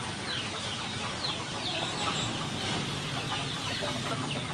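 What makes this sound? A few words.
poultry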